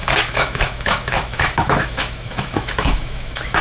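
A tarot deck being shuffled by hand: quick, irregular card clicks and slaps, several a second, thinning briefly past the middle.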